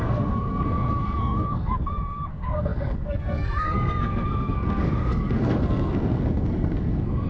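Wind rushing over the microphone as a steel roller coaster train rolls over a hill and drops. Riders let out long held screams over it, in two stretches with a short break in between.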